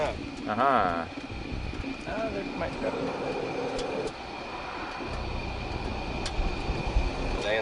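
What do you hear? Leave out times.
Hot air balloon's propane burner firing.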